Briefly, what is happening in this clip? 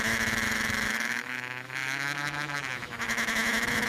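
A tricopter's three electric motors and propellers buzzing close to the microphone, their pitch rising and falling as the throttle changes through the aerobatics.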